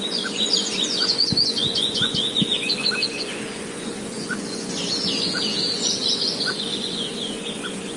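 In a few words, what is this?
bird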